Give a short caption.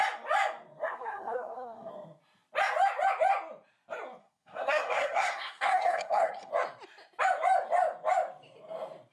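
A pet dog barking repeatedly in quick runs at a monkey puppet she dislikes.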